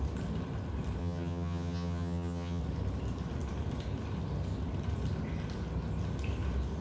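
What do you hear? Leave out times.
Raindrops dripping into a basement: scattered, irregular drips over a steady low rumble.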